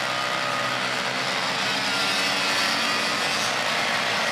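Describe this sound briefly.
Several racing minibike engines running at high revs as they pass, their overlapping pitches rising and falling with throttle and gear changes.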